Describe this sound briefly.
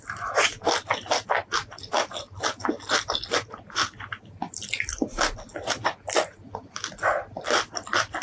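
Close-miked chewing of crisp stuffed cucumber kimchi and spicy stir-fried noodles.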